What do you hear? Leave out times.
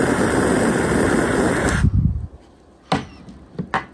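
Handheld gas torch hissing as its flame lights smoking wood chips.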